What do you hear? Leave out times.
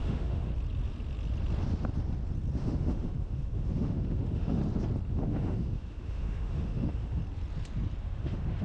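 Wind buffeting the microphone on a fast downhill bicycle ride, with the bike clicking and rattling over the road.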